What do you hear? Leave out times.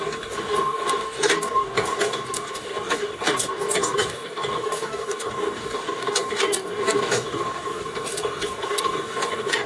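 Power press running with a steady motor hum while its punch and die cut alligator-clip blanks from sheet metal strip, with sharp metallic clicks and clacks at irregular intervals from the strokes and the strip being shifted on the die.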